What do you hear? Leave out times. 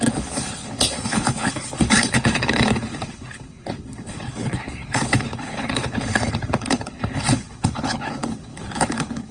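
Fingers tapping, scratching and prying at the slots of a cardboard shoe box lid, trying to get a hard-to-open box open. The sound is a run of light, irregular clicks and taps.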